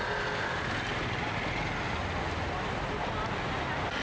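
Steady road traffic noise from vehicles passing on a busy city street.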